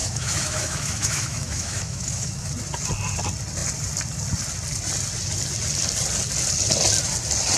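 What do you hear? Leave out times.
Outdoor ambience: a steady high-pitched drone over a low rumble.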